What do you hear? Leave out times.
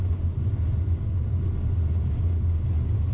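An Airbus A330-200 on its takeoff roll, heard from inside the cockpit: a loud, steady low rumble of the engines at takeoff thrust together with the wheels on the runway.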